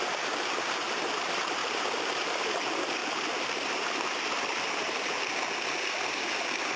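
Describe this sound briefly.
Water rushing steadily down the stepped pools of a fish ladder, a loud, even flow.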